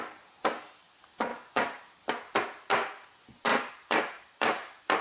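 Casino chips set down one at a time onto the craps layout as they are counted out. Each lands with a short sharp click, about eleven clicks at roughly two a second, unevenly spaced.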